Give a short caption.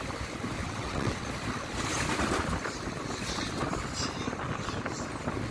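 Wind rushing over the microphone of a moving car, with engine and road noise underneath, steady with brief louder gusts.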